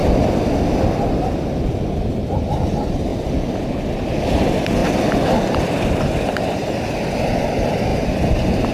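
Sea surf breaking on a sandy shore, with wind buffeting the microphone as a steady low rumble. A few faint ticks come in the second half.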